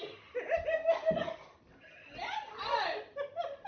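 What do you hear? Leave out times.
Women laughing in short bursts, mixed with bits of talk, as they react to the burn of a very hot sauce.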